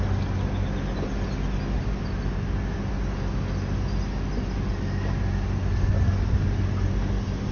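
An engine running steadily somewhere, a low even hum, while petrol is poured from a plastic jerrycan through a funnel into a small outboard motor's fuel tank.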